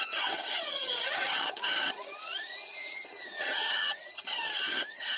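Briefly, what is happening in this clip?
Bench drill press running.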